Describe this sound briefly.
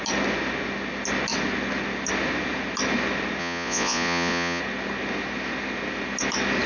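Computer pointing-device button clicks: about a dozen sharp, brief clicks at irregular intervals, some as quick pairs, as the pointer drags a 3D model around on screen and picks windows.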